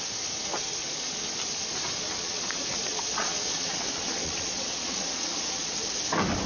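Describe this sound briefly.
Steam locomotive 52 8195-1, a German class 52 2-10-0, standing and venting steam with a steady hiss that swells slightly.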